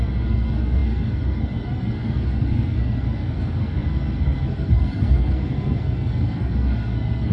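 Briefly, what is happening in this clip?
Steady low rumble of a Belgian Railways I10 passenger coach rolling along the track, heard from inside the coach.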